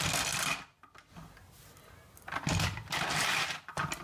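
Plastic toy windmill on a Weebles Weebledown Farm playset spinning after its button is pressed, a short rattling whirr. About two and a half seconds in comes a second, longer plastic rattle as the Weeble rooster ends up down the slide.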